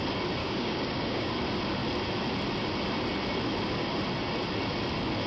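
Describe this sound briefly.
Torpedo (forced-air) heater converted to burn waste motor oil, running: a loud, steady rush of its fan and pump motor.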